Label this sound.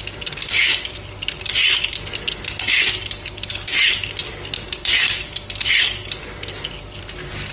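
vegetable peeler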